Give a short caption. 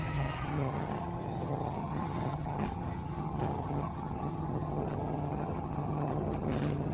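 KTM 1290 Super Duke R's V-twin engine through a stock exhaust, revving hard as the bike launches and accelerates flat out.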